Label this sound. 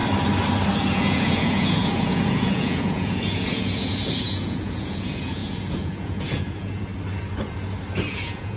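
freight train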